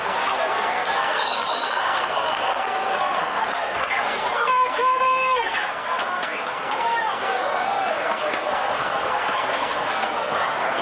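Football crowd in the stands: many overlapping voices talking and calling out, with no clear words. A louder held call rises above the crowd about four and a half seconds in.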